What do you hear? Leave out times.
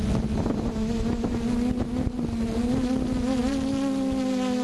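Lumenier QAV540G quadcopter's motors and propellers humming steadily, heard from the camera on board.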